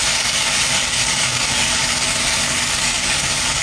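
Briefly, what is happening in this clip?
Battered banana fritters sizzling in hot oil in a wok.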